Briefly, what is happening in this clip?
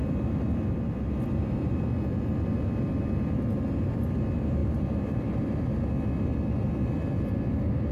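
Airbus A321's jet engines at climb power after takeoff, heard inside the cabin: a loud, steady roar with faint steady whining tones above it.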